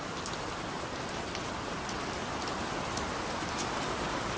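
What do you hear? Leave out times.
Steady rain falling on a window pane, with scattered sharp ticks of single drops.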